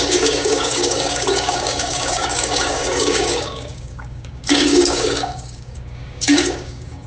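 Toilet flushing: a loud rushing of water for about four seconds, followed by three shorter bursts of noise.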